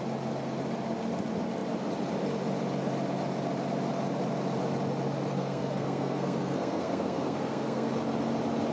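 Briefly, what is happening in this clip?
2005 Mack CV713 packer truck's diesel engine idling steadily.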